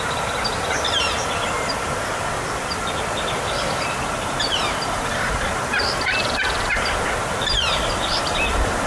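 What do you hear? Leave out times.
Wild turkey hens calling faintly.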